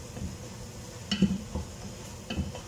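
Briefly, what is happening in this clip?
Wooden spatula stirring and scraping ground meat in a stainless steel stockpot, with irregular knocks against the pot, over a steady sizzle of the meat frying.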